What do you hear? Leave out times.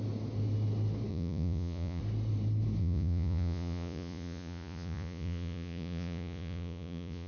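Touch-free automatic car wash machinery running, heard from inside the car's cabin as a low hum.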